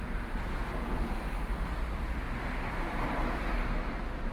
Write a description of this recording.
In the parking lot, In front of the convenience store, The weather is very hot